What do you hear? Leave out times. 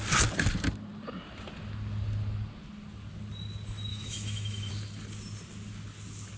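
Knocks and thumps from a wooden, wire-mesh rabbit hutch being opened and reached into.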